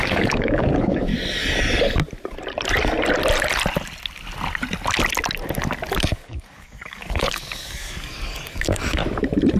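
Sea water splashing and sloshing over a hand-held camera as it dips in and out of the waves, with several sharp knocks of water against it. Near the end it is under the surface, amid gurgling bubbles.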